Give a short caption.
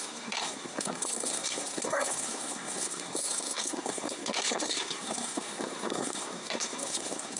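Stiff-bristled hand brush scrubbing a plastic security-camera housing part in a basin of soapy water: irregular scratching and sloshing, with sharp clicks of plastic knocking.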